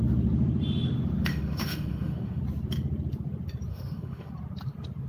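A low engine rumble, loudest at the start and fading away steadily, like a motor vehicle moving off. Over it come a few light clicks of a metal fork and spoon against a plate.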